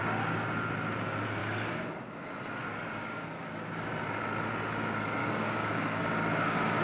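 A tractor engine running as a finished tractor drives off the assembly line, over steady factory machinery noise. The sound dips briefly about two seconds in.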